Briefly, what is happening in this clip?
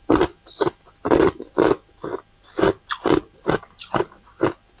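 Chunks of hard ice being bitten and chewed, close to a clip-on microphone.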